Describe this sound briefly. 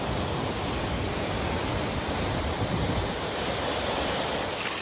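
Rushing water, loud and steady with a deep rumble.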